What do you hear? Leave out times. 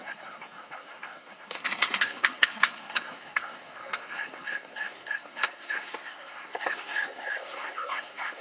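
A large flock of wild turkeys calling from the roost: a steady chatter of short, repeated calls from many birds.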